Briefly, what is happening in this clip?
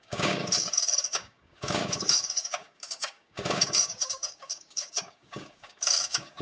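Husqvarna chainsaw being pull-started over and over.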